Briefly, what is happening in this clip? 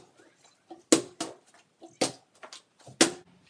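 Plastic water bottle flipped again and again onto a wooden parquet floor.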